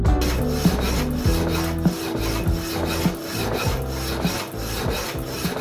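Small electric power hacksaw cutting a round steel bar, the blade rasping rhythmically on each stroke, starting about half a second in.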